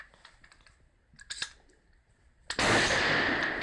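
A few faint sharp clicks, then a single AR-15 rifle shot about three seconds in, very loud and ringing out for over a second.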